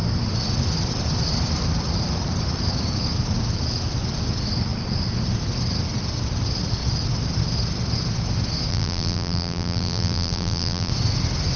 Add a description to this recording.
Recorded in Summer of 2014, this is what I believe to be some type of large cricket, but hopefully somebody can identify the sound for me? It was captured on a dark, desolate dirt road outside of Romeo, MI, at around 10:30 pm with calm conditions. I used a Tascam dr-07 and a tripod, leaving the mic aimed right at the creature, just past the ditch on the side of the road.